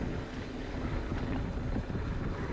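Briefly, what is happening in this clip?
Wind rushing over an action camera's microphone, mixed with mountain bike tyres rolling fast over a dirt flow trail. It is a loud, steady rush with a few short dips.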